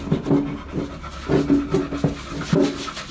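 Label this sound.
dog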